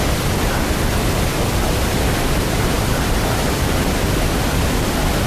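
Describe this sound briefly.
Steady, unchanging noise hiss spread evenly from low to high pitch, the masking layer of a subliminal-affirmation recording.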